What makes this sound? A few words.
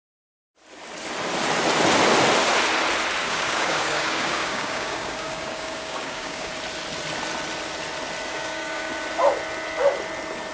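sea waves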